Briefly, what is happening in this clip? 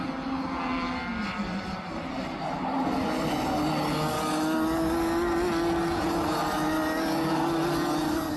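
A pack of Rotax Max 125cc two-stroke kart engines racing, several engines at once with their pitches rising and falling as they accelerate and lift.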